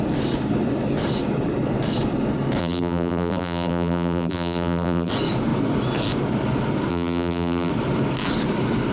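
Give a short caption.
Steady rush of flowing river water.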